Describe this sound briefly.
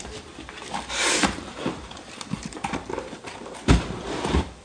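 Cardboard shipping case being opened and its shrink-wrapped hobby boxes lifted out and stacked on a table.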